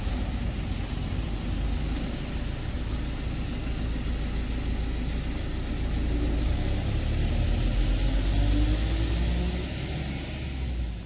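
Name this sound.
tow truck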